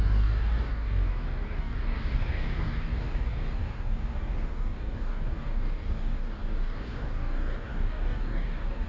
Cricket Field Car Park
Standing by car park barrier